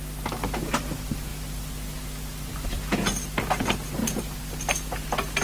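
Scattered small clicks and knocks of the coax plug and leads being handled over a faint steady low hum, then near the end a steady hiss starts from the Rotel RVC230 FM CB radio's own speaker: open-squelch receiver noise as the aerial plug goes onto the set.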